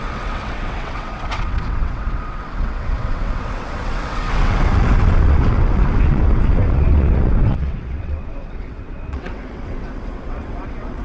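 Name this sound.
traffic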